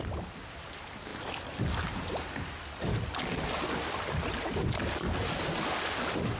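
Sounds of a small boat on the water: water slapping against the hull, with scattered knocks and clicks and a sharper knock near the end.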